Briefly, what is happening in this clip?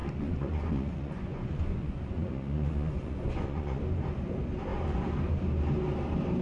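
A passenger train running along the track, heard from its rear car.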